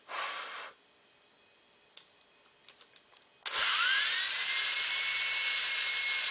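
Electric drill spinning a primer-pocket reamer against a .223 brass case, cutting the primer pocket out to large rifle size. The drill starts about three and a half seconds in with a rising whine that levels off and runs steadily. Before it there is a short burst of noise and a few light clicks.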